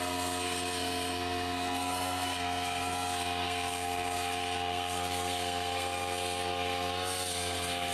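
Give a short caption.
Backpack brush cutter engine running steadily at high speed while its blade cuts through thick grass, the pitch wavering briefly a few times as the blade bites into clumps.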